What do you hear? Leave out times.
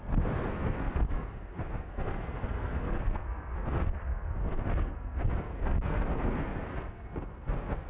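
Airbus A320-232's IAE V2500 jet engines running at high thrust close by.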